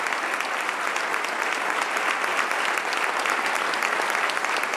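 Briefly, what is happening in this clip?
Audience applauding.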